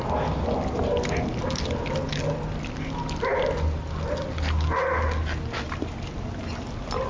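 Two dogs biting and tugging at a whole raw fish held in a hand, with many small clicks of teeth and mouthing. There are two short dog sounds, about three and a half and five seconds in; the second is the loudest.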